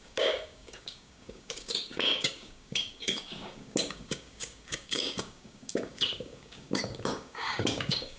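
Plastic squeeze bottles of gold glitter glue being squeezed hard into plastic bowls: irregular squelching and sputtering spurts, several a second, as glue and trapped air are forced out of the nozzles.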